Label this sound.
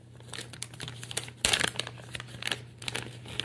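plastic bag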